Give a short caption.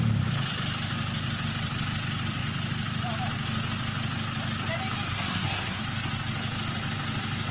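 Turbo-diesel truck engines idling.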